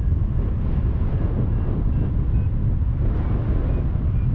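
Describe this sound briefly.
Wind buffeting the microphone: a steady low rumble with gusty unevenness, and faint short high peeps scattered over it.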